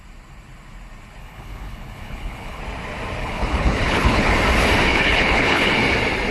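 Two coupled Taiwan Railway locomotives, an E200-class electric and an R100-class diesel-electric, approaching and passing close at speed: a rumble that grows steadily and is loudest from about three and a half seconds in as they go by, with wheel-on-rail clatter and a high hissing ring from the wheels.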